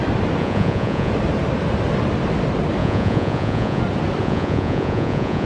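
Heavy surf breaking, a steady even rush of water noise with no distinct separate crashes.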